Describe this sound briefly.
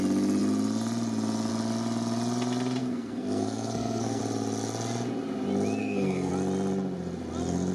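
Jeep Wrangler TJ engine revving hard under load as the jeep on 37-inch mud tyres claws through a deep rut.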